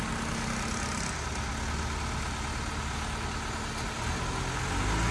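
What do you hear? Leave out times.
Heavy diesel engine of a road roller running steadily.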